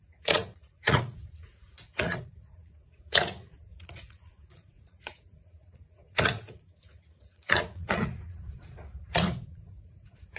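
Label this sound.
slime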